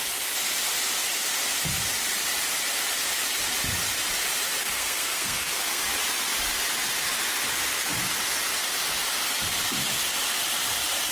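Steady rushing of water in a rocky mountain stream, with a few soft low thumps. About eleven seconds in it jumps louder, to water cascading down a rock chute into a pool.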